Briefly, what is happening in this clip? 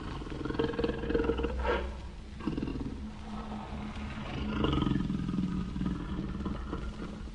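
Jaguar calling.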